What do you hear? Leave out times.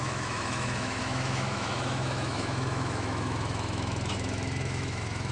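Husqvarna front-deck riding mower's engine running at a steady speed while it cuts grass, passing close by.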